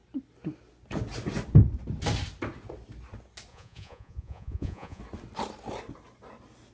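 Pit bull moving about on and off a bed: a heavy thud nearly two seconds in, then a few seconds of scuffling paws and rustling bedding, fading near the end.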